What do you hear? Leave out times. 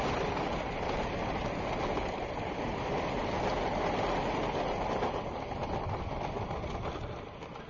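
Roller coaster train running along the track at speed: a loud continuous rumble of wheels on track.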